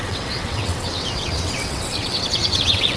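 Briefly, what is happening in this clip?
Gotland sheep bleating.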